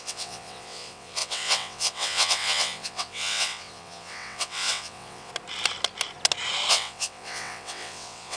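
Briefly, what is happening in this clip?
Small electric gear motors of a toy remote-control crawler excavator whirring in short bursts as its boom and bucket move, with many sharp plastic clicks throughout.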